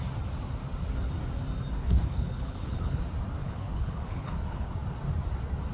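Steady low rumble of road traffic mixed with wind buffeting the phone microphone, with a single thump about two seconds in.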